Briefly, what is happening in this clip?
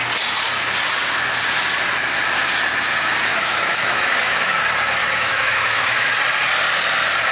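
Propane-fuelled Nissan forklift's engine running as it drives, with a thin steady whine above the engine hum.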